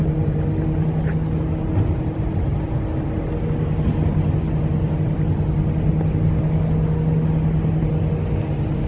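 Steady low machine hum, several constant tones over a light rumble, like an engine or other machinery running without change.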